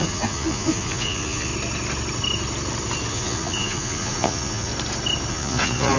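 Crickets chirping at night: short high chirps every second or so, over a steady low hum. A single sharp click comes just after the start, and a voice starts near the end.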